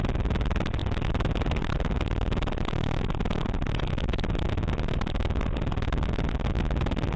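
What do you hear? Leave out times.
Inside a Ford Thunderbird cruising on a motorway at about 148 km/h: loud, steady road, wind and engine noise picked up by the dashcam's microphone, with no change in pace.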